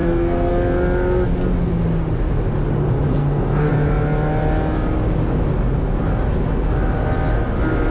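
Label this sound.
car engine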